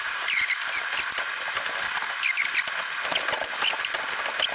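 Hand socket ratchet clicking in quick runs as 13 mm brake caliper bolts are backed out, over a steady faint hum.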